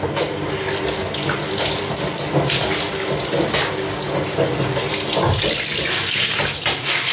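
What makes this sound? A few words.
sink tap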